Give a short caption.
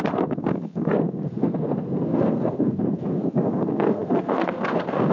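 Wind buffeting the phone's microphone: a loud, rumbling rush that swells and eases in gusts.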